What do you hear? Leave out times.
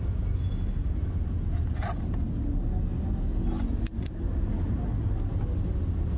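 Light metallic clinks as a steel lathe tool bit and a tapered threaded steel shaft are handled together.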